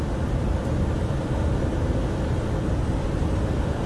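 Cab interior of a semi-truck at highway speed: steady low drone of the engine and road noise.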